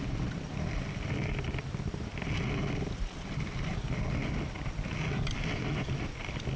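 Paddle strokes through still water: a swish and splash about every second and a half, over a low steady rumble.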